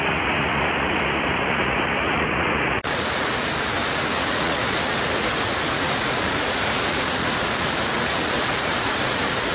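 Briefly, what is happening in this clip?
Floodwater pouring through open dam spillway gates: a loud, steady rushing of water.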